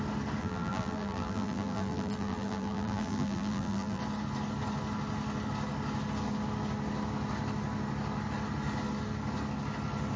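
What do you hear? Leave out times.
Heavy machinery or a large motor running steadily with a constant hum.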